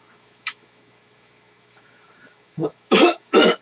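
A person coughing: three short, loud coughs close together near the end, after a nearly quiet stretch broken only by a faint click.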